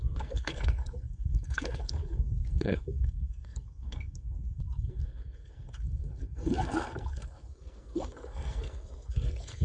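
Water sloshing and small splashes at the side of a boat as a hooked carp is drawn in near the surface, over a steady low rumble, with one sharp knock about two and a half seconds in.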